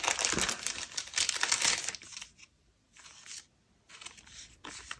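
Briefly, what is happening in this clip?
Thin plastic card sleeve crinkling as one is taken from its pack and a trading card is slid into it.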